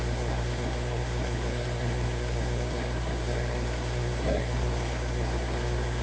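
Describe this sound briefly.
Steady electrical mains hum with a buzz of many evenly spaced overtones, unchanging in level.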